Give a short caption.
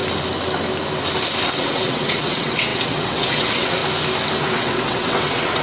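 Breadcrumb-coated cheese balls deep-frying in hot oil in a kadhai.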